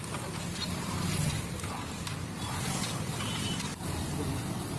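Steady roadside traffic noise, with light scraping and clinks of a steel ladle stirring chole on a large iron tawa.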